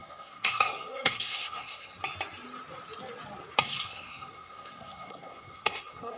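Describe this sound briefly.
Cutlery clinking and scraping on a plate during a meal, four or five sharp clinks, with quieter rustle and chewing in between, over a faint steady high tone.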